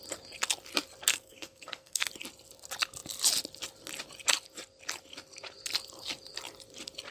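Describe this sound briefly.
A person eating instant noodles, close-miked.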